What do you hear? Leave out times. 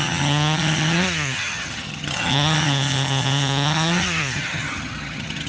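Stihl two-stroke chainsaw making a series of short cuts through firewood limbs. Each cut is a rise and fall in engine pitch, and the saw drops back to idle between cuts.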